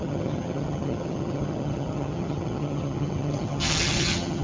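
Steady low background hum, with a short burst of hiss a little before the end.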